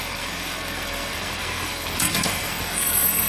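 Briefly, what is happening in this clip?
Iveco Acco side-loader garbage truck's diesel engine running as the truck moves along the street, with several short air-brake hisses.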